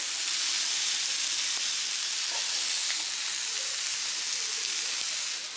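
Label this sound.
frying pan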